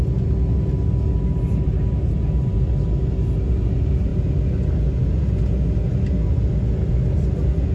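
Steady, loud low rumble inside the cabin of an Embraer E195-E2 climbing after takeoff, from its underwing Pratt & Whitney PW1900G geared turbofan and the airflow, with a constant hum running through it.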